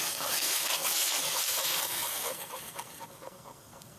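Puppies wrestling on dry fallen leaves: leaf rustling and scuffling with quick panting, dying down over the last second or so.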